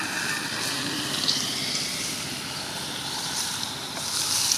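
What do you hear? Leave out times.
Steady outdoor rumble of wind on the microphone, with a few brief high chirps scattered through it.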